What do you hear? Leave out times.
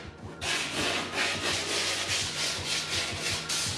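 Cured fiberglass being hand-sanded with a sanding block: quick back-and-forth scratchy rubbing strokes, breaking off briefly a few times.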